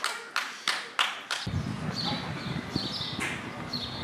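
Ballpark sound: several scattered sharp claps in the first second and a half. Then a low rumble sets in suddenly, like wind on the microphone, with a few faint high chirps over it.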